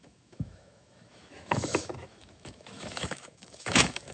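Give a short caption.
Irregular handling noises.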